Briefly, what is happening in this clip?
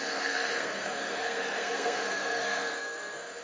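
CNC wood lathe running: the electric motor hums steadily while the cutter turns a spinning wooden spindle.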